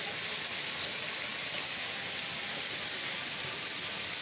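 Heavy hail and rain falling hard on a road and parked cars, a dense, steady hiss.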